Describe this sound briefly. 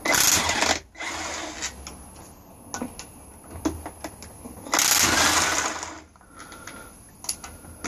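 Ratchet and socket undoing engine bolts: scattered ratchet clicks.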